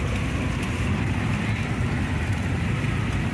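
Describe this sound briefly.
Steady rumble of passing motorbike traffic mixed with the sizzle of fried noodles and an egg in a large wok, with a few light clicks of a metal spatula on the pan.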